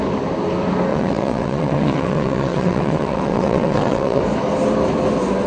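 Formula V racing powerboats' engines running flat out, a steady drone with a held pitch.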